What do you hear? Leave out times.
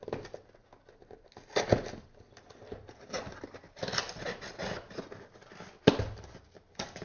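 Cardboard shipping box being pried and torn open by hand: rustling, scraping and tearing of cardboard and paper, with short sharp snaps.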